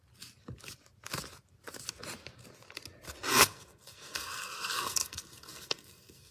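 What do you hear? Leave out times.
Sheet of origami paper rustling and crinkling as it is folded and creased by hand, in irregular crackles with a short lull.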